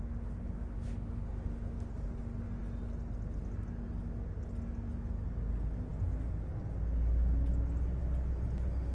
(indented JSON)
{
  "title": "Poses, France - Poses sluice",
  "date": "2016-09-20 09:30:00",
  "description": "Boat going out the sluice. A very funny thing : the boat on the satelitte view is the one recorded ! You can recognize it with the colors, it's the Swiss Sapphire.",
  "latitude": "49.31",
  "longitude": "1.24",
  "altitude": "13",
  "timezone": "Europe/Paris"
}